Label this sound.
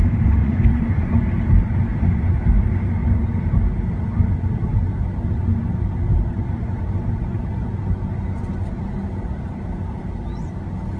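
car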